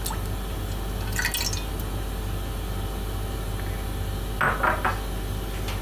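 Cooking oil being poured into a cooking pot: faint dripping and light glassy clinks, with a brief cluster of louder clinks about four seconds in.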